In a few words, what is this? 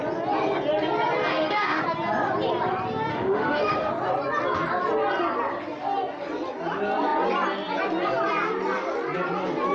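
children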